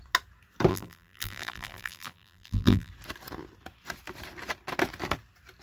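Clear plastic blister pack and card backing crinkling and tearing as a diecast toy car is worked out of its packaging, with irregular sharp clicks and crackles.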